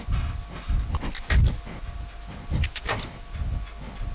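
A few light clicks and taps with soft low thumps, from a pen or stylus writing on a drawing surface.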